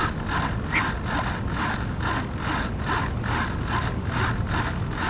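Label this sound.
servo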